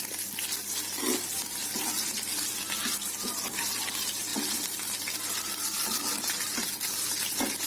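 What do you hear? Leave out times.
Sliced ivy gourd (tindora) frying in hot oil in a kadai with green chillies and curry leaves. It gives a steady, even sizzle.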